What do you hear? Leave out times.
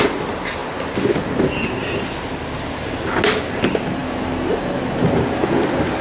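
Plastic toy parts being handled and shifted on a table, rattling and scraping.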